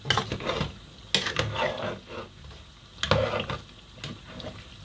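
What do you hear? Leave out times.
Stirring stew in aluminium cooking pots: the spoon knocks and scrapes against the metal sides many times at an irregular pace, over a steady sizzle of frying.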